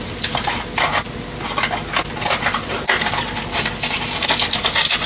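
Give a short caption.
Butter sizzling in a frying pan under a sandwich frying slowly on low heat, with irregular small crackles and pops over a faint steady hiss as the bread crisps.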